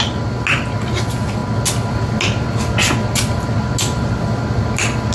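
Close-miked mouth and lip smacking while chewing seafood: a string of about ten sharp, uneven smacks, roughly two a second.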